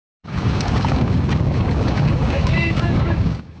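Water splashing as a swimmer thrashes in a pond, heavily overlaid by wind buffeting the microphone, with a brief shout about three quarters of the way in. It starts suddenly after a short silence and drops off just before the end.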